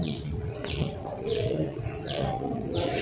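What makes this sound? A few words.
bird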